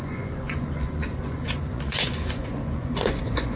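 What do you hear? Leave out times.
Crispy pizza crust bitten and chewed close to the microphone: a few sharp crunches.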